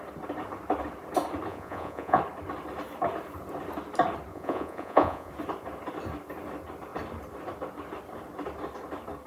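Hoover H-Wash 300 Plus front-loading washing machine in its wash phase: the drum tumbling wet laundry through water, with sloshing and soft thuds of clothes dropping about once a second. The sound stops near the end as the drum comes to rest.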